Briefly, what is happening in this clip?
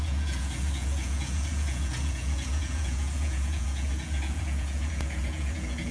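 1964 Chevrolet Impala's engine running with a low rumble.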